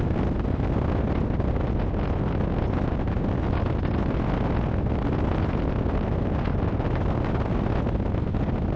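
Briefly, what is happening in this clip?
Wind rushing over the microphone on a moving trike at road speed, over the steady running of the trike's engine. The sound is loud and continuous, with a heavy low rumble.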